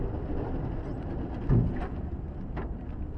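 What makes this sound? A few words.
tyre blowout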